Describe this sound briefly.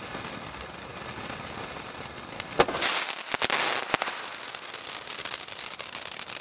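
Consumer ground fountain firework spraying sparks with a steady hiss.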